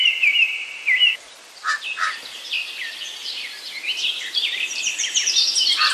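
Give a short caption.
Several small birds chirping and singing.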